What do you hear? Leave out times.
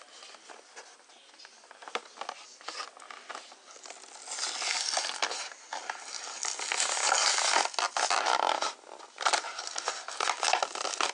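Cardboard toy box and clear plastic packaging handled by hand as an action figure is unboxed.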